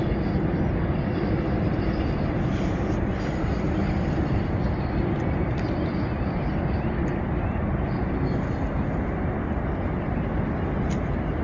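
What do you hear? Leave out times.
Steady low rumble of distant city traffic across open water.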